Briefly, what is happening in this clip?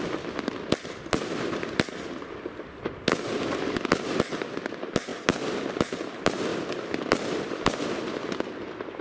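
An 18 mm, 16-shot firework cake (Iskra Line 'Blitz Rums') firing its silver-tailed shots, each ending in a titanium salute.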